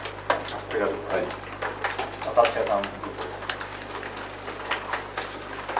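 Irregular clicking of reporters typing on laptop keyboards in a small press room, with a few faint off-mic voices about a second and two and a half seconds in.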